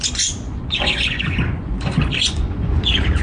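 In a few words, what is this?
budgie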